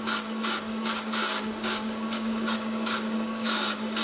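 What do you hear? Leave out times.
Model railway turntable drive mechanism running as the deck turns.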